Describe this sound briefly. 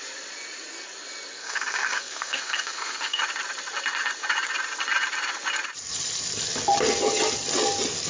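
Onions and cumin sizzling in oil in a pressure cooker, stirred with a wooden spatula that scrapes against the pot; the onions are frying toward golden brown on high flame.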